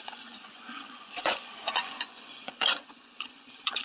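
About five separate sharp metallic clinks of loose transmission pan bolts and hand tools being handled on a workbench.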